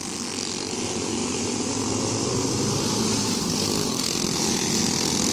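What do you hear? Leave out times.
A pack of racing go-kart engines running at high revs together, the combined sound swelling and fading several times as the field comes past and goes round the far side of the track.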